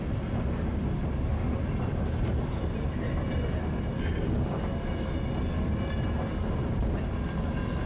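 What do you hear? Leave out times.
Eizan Cable funicular car running steadily on its track: a continuous low rumble, with a few faint clicks over it.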